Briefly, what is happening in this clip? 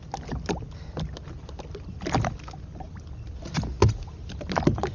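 Irregular knocks, clatter and splashes over a steady low rumble: a large lingcod being handled and netted alongside a Sea-Doo Fish Pro personal watercraft.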